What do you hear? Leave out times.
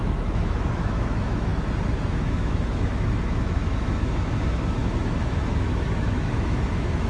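Helicopter engine and rotor noise heard from aboard in flight: a steady, loud drone heavy in the low end.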